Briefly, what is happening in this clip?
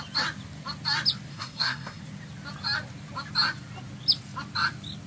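A flock of young pheasants calling.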